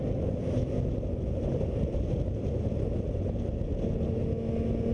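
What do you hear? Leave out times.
Heavy wind rushing over the microphone on a moving Suzuki Bandit motorcycle, with the inline-four engine humming underneath.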